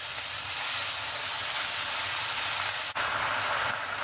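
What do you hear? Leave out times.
Courgette strips and greens sizzling steadily in a hot frying pan, with a few soft knocks and scrapes from a wooden spatula stirring them.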